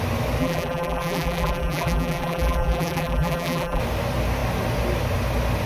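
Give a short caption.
Steady background hum and hiss, unchanging throughout.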